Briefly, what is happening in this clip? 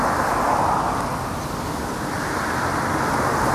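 Road traffic: cars passing one after another on the street alongside, their noise swelling and fading in waves over a steady low rumble. Picked up by a chest-clipped lavalier microphone.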